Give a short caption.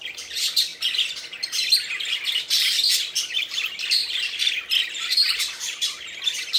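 A flock of budgerigars chirping and chattering continuously, many short calls overlapping with no break.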